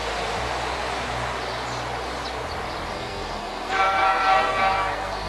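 Steady low rumble of distant traffic, with a horn sounding once, about three and a half seconds in, for roughly a second and a half.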